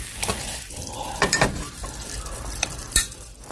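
Metal utensil stirring melting wax in a glass measuring cup, clinking against the glass a few times: a quick pair of clinks about one and a half seconds in and a louder single clink near the end.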